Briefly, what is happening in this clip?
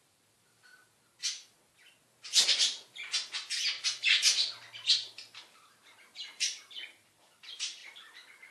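Pet parrots chirping.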